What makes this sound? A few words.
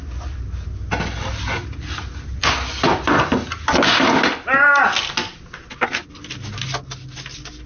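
screw gun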